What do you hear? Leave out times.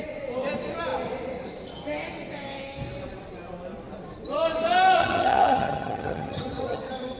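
A basketball being dribbled and bouncing on a hardwood-style court during a game, with players' voices calling out, all echoing in a large hall.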